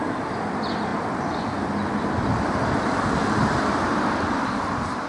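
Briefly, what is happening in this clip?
Steady outdoor road-traffic hum, with a few faint high chirps now and then.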